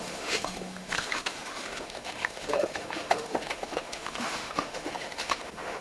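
Husky eating chunks of meat from a stainless steel bowl: faint chewing and biting with many scattered short clicks.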